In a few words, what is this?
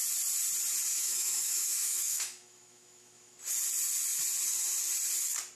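cordless drill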